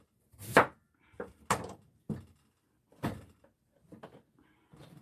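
Kitchen knife slicing through a Korean radish (mu) and knocking down onto a wooden cutting board: a few irregular thunks, three solid ones and several lighter knocks.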